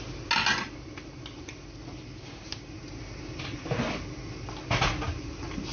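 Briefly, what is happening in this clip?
Kitchen dishes and utensils clinking: a few sharp separate knocks and clinks.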